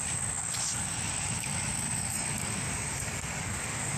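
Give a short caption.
Outdoor field ambience: a steady high insect drone over a low rumble, with scattered small handling clicks.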